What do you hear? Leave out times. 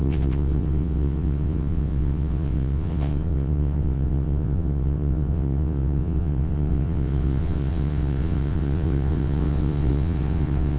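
Trackless MT6 sidewalk tractor's engine running steadily under load as it drives its snowblower.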